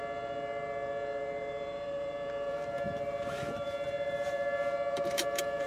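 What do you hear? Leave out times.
Outdoor tornado warning sirens, a Federal Signal 3T22 and Whelen sirens, sounding a steady chord of several held notes that slowly swells and fades, heard from inside a parked car.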